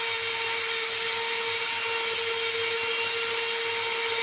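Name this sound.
drill press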